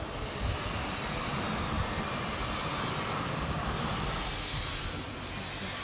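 Detergent powder packing machine running with a steady, even mechanical noise.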